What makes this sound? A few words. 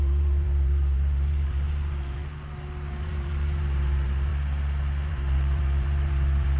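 excavator engine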